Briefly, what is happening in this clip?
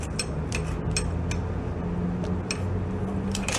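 Irregular metallic clicks and clinks of a wrench, screwdriver and feeler gauge working the valve rocker arms of an air-cooled VW Beetle engine while the valve clearances are adjusted.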